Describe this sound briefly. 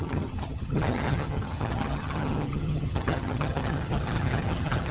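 Mountain bike descending a dirt trail: tyres rolling over dirt and the bike rattling.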